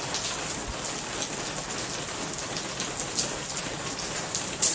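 Steady rain falling, an even hiss peppered with frequent sharper drop hits.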